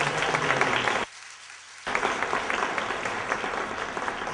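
Audience applauding, a dense patter of many hands clapping that drops away briefly about a second in, then swells again.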